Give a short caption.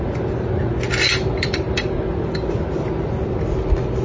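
Small metal clicks and rattles from a heavy-duty metal staple gun and its staple magazine being handled during loading.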